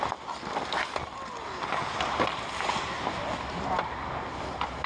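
Ice hockey skates scraping and carving on the rink ice, with sharp clacks of sticks hitting the ice and puck scattered throughout, and indistinct players' voices.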